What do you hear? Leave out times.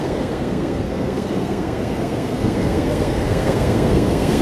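Ocean surf breaking and washing up a sandy beach among rocks: a continuous rushing that swells louder with each incoming wave, several times over.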